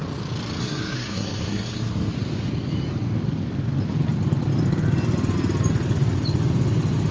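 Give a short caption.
Many small motorcycle and scooter engines running together in dense traffic, a steady rumble.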